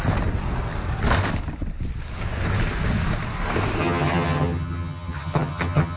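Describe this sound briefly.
Wind rumbling on the microphone while a kayak moves over the river.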